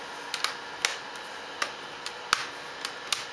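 Plastic screen bezel of a Dell Inspiron 14z laptop being pressed back on by hand, its snap tabs clicking into place one after another: about nine sharp clicks at uneven intervals, the loudest about two seconds in. Each click is a tab seating, the sign that the bezel is in.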